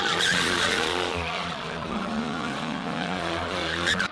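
Car drifting: tyres squealing and the engine revving, its pitch rising and falling. The sound breaks off suddenly near the end.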